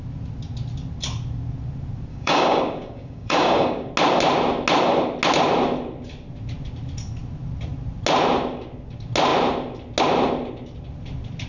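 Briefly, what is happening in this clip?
Shots from .22 Walther GSP target pistols, echoing down an indoor range.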